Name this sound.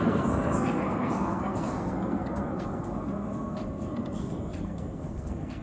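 flight simulator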